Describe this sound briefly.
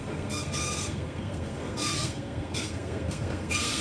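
Electric baby swing cradle running at a low swing setting with a 6 kg weight on board: a steady mechanical drone from its drive, with irregular faint clicks and short squeaks.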